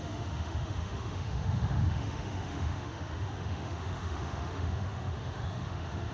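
Engines of a four-engine US Air Force Boeing C-135-family jet at taxi power: a steady jet rumble and rush, heaviest in the low end.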